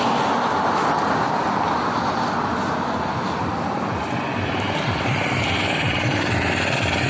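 Highway traffic noise: a steady rumble of passing vehicles that dips in the middle, then grows louder toward the end as a vehicle's engine approaches.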